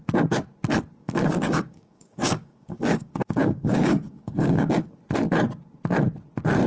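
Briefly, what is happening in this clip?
A pen scratching across paper in a steady run of quick handwriting strokes, broken by short pauses between words.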